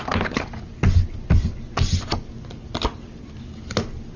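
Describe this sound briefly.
A deck of cards being shuffled by hand.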